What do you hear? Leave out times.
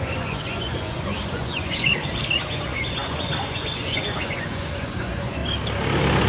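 Outdoor pondside ambience.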